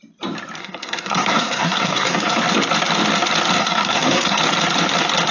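Zenith treadle sewing machine running. A sharp click about a second in, then a rapid, even clatter as the foot treadle drives the needle through the cloth.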